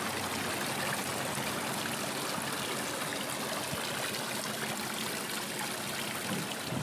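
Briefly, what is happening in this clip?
Tiered fountain splashing steadily, water spilling from its bowls into the basin.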